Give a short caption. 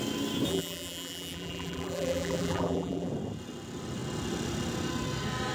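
Several car horns honking in long held blasts over the running noise of vehicle engines in street traffic.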